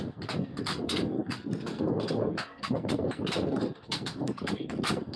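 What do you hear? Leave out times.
Pre-charged pneumatic air rifles firing along a benchrest firing line.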